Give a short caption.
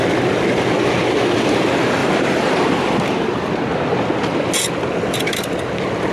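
Steady rush of churning tailwater below a dam, current washing against a concrete wall.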